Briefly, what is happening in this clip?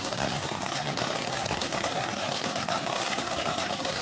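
Nostalgia funny car engine coming off a burnout.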